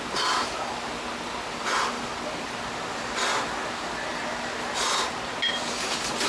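A man breathing hard through dumbbell squat-to-press reps: a sharp exhale about every second and a half, five in all. A single light metal clink of the dumbbells comes near the end.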